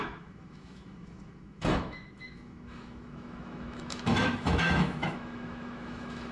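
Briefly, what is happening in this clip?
A few sharp household knocks and thumps.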